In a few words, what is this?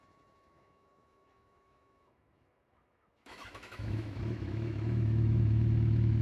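motorcycle engine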